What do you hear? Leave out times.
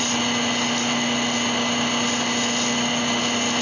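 Wood lathe running with a steady motor hum while a turning tool hollows the inside of a spinning hickory cup, the cut hissing and scraping in stretches that come and go as the tool bites into the wood.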